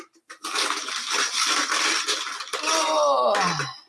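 A loud, dense clatter of hard numbered drawing chips being shaken and rattled in a container for a giveaway draw.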